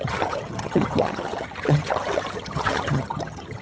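A hooked fish splashing at the surface of shallow river water as it is played toward the bank, with a few short splashes in the first two seconds over a steady wash of water.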